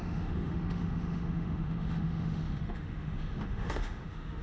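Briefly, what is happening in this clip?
Car engine and road noise heard from inside the moving car's cabin, running steadily.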